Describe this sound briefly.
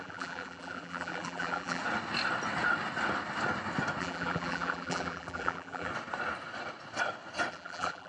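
ChME3 diesel shunting locomotive passing at low speed.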